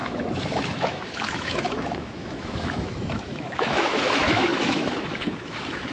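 Wind on the microphone and water lapping around a small inflatable boat, with scattered light knocks. About three and a half seconds in, a louder rush of noise lasts about a second and a half.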